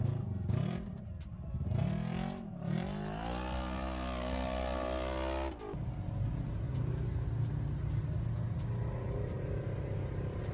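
Side-by-side UTV engine revving in several rising bursts, then held at a sustained high rev for about two seconds as its mud tyres spin in deep mud. It cuts off sharply about five and a half seconds in to a steadier engine drone of side-by-sides cruising on a dirt trail.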